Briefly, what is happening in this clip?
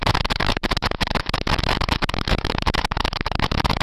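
Loud, steady rush of wind over the microphone of a camera on a motorcycle ridden at speed, with the bike's running engine mixed in beneath it.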